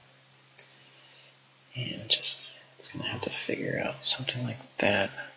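A man's soft, indistinct muttering, starting about one and a half seconds in and lasting about three seconds.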